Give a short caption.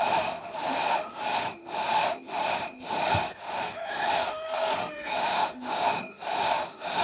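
Long two-person rip saw cutting lengthwise down a propped log to make planks.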